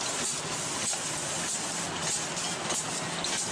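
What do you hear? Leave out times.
Automatic rotary capping machine running steadily: an even mechanical hiss with a low hum underneath and faint scattered clicks.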